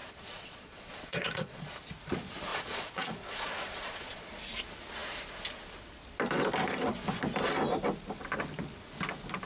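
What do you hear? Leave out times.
Metal clinks, knocks and scraping as a steel workpiece is handled in a four-jaw lathe chuck with the lathe stopped: the part is taken out of the jaws and a short steel piece is fitted back.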